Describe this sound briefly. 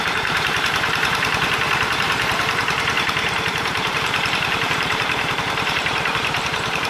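Diesel engine of a GE U18C (CC 201) locomotive running steadily at low power while it hauls a train of old two-axle wagons at walking pace, with a knocking beat.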